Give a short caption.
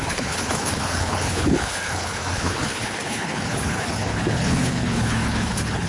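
Road traffic with a vehicle engine running.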